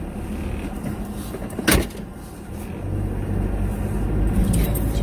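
Car heard from inside the cabin, moving at low speed with a low rumble that grows louder from about three seconds in as it pulls away. One sharp knock, the loudest sound, comes just before two seconds in.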